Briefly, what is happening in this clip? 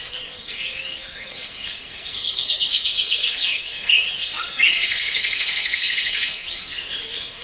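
Songbirds singing and calling, many short chirps and trills overlapping.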